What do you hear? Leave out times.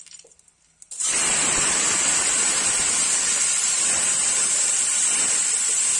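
A wooden spatula clicks and scrapes against a nonstick frying pan while a little oil fries dried chillies and cumin.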